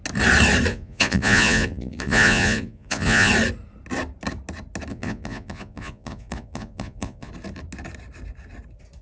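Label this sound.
file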